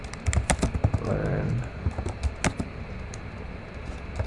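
Typing on a computer keyboard: quiet, irregular keystrokes.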